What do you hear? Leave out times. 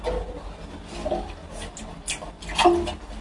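Close-miked chewing and wet mouth sounds of a man eating food with his fingers, with scattered soft clicks and smacks.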